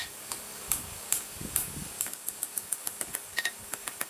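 A small hammer tapping a brass ring on a steel anvil plate: a few single sharp taps, then from about two seconds in a quick, even run of light taps at roughly six a second.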